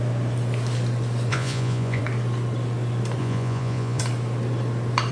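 A few light clicks and taps of a utensil against a glass bowl and a steel mixing bowl as softened butter is scraped from one into the other, over a steady low hum.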